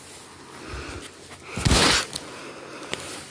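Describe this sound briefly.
A cat moving about on a person's jacket: two short bursts of fabric rustling and bumping.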